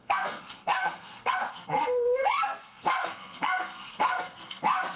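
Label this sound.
dog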